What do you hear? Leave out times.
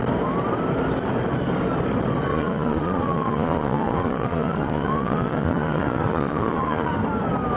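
Police car wail siren, rising and falling over and over, with two wails overlapping, recorded from inside the pursuing cruiser. Under it.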